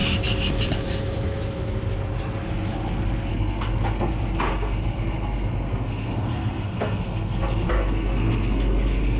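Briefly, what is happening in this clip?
Dielectric coolant boiling in a two-phase immersion cooling tank around overclocked Whatsminer M30S++ bitcoin miners, with a steady low hum.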